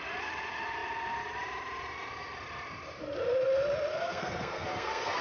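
Electric motor and gear whine of RC scale crawler trucks, a steady tone that rises slowly in pitch. About three seconds in, a louder whine joins and climbs.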